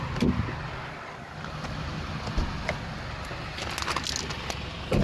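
Driver's door of a 2003 Honda CR-V: the handle is pulled and the latch clicks twice near the start, a few light clicks follow, and the door shuts with a thump about five seconds in.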